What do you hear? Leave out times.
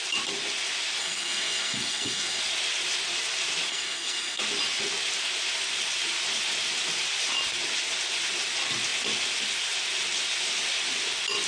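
Chopped eggplant, chicken and herb salad being tossed and mixed in a ceramic bowl: a steady soft hiss of moist food being turned over, broken by a few sharp clinks of metal forks against the bowl.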